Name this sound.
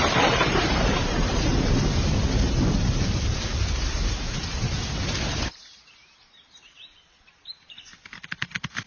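sound effect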